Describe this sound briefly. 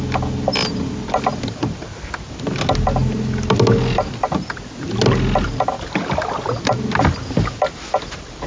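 A bass boat's bow trolling motor humming in short runs.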